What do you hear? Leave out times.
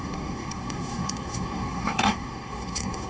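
A strip of clear adhesive tape pulled from its roll and torn off by hand.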